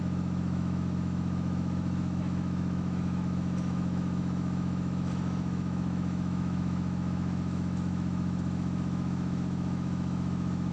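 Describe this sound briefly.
Heavy machinery engine idling steadily, a constant low drone that does not change speed.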